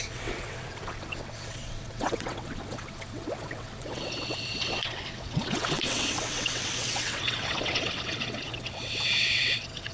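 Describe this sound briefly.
Scuba regulators breathing underwater.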